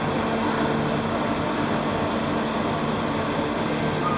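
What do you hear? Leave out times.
The Great Elephant of Nantes, a giant mechanical walking elephant, running as it walks: its engine and machinery make a steady, even drone.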